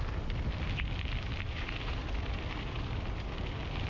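Wind buffeting the microphone of a moving bike, a steady low rumble, with faint ticks and crunches from the tyres rolling over a dirt path.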